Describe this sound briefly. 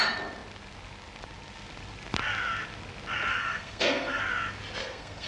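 Crows cawing, about half a dozen harsh caws.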